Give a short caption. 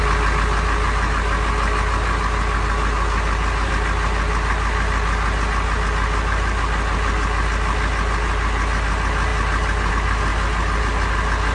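A steady truck engine idling sound, unchanging throughout, dubbed in as the engine of a toy truck.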